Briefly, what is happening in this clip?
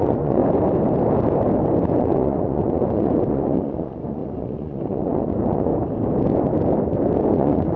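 Wind rushing over a helmet-mounted camera's microphone while riding fast down a dirt singletrack, a steady low rumbling noise.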